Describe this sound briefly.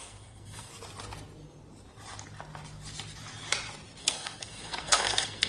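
Sheet of paper being folded by hand: rustles and crisp crackles as creases are made and pressed flat.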